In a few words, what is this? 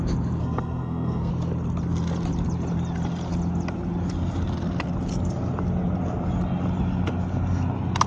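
car engine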